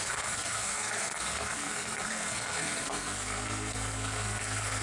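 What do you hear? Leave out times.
Raw pork belly slices frying in hot sesame oil in an iron wok.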